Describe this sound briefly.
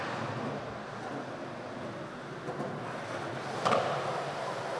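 Skateboard wheels rolling on smooth concrete, broken by sharp board pops, landings and slaps.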